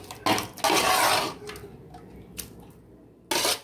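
A metal spoon clinking and scraping against a stainless steel cooking vessel: a few sharp clinks, one longer scrape about a second in, and a last clatter just before the sound cuts off.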